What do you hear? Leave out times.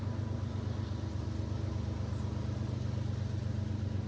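CN train's diesel locomotive passing.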